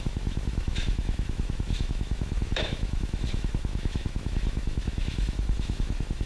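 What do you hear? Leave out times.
Steady low mechanical drone with a fast pulse, like kitchen machinery running, under a few light clicks and rustles of hands patting peppercorn crust onto a tuna loin on plastic wrap.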